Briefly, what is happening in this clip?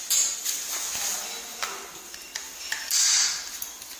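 Screwdriver backing out the small screws that hold a hard disk to its metal bracket, with scattered clicks and light metallic knocks as the drive and bracket are handled.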